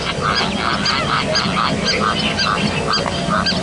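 A chorus of short animal calls repeating about four times a second over a faint steady hiss.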